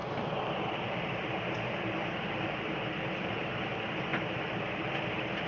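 Steady whir of the air-conditioning blower inside an enclosed Ferris wheel gondola, with a low hum underneath.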